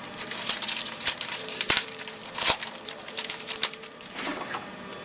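Shiny foil wrapper of a Topps football card pack crinkling as it is handled, a run of sharp crackles that stops about five seconds in.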